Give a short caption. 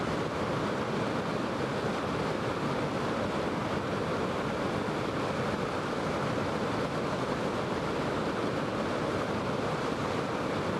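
Loud, steady rush of whitewater from a standing river wave.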